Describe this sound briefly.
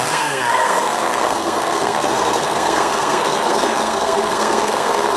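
Small, high-revving model glow engines of RC micro pulling tractors running loudly, the revs rising and falling several times as they are warmed up and run.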